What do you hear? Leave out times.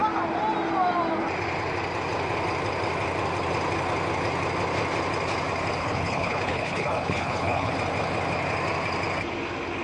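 Heavy diesel engine idling steadily, consistent with the stopped freight train's diesel-electric locomotive, under the talk of a crowd of onlookers.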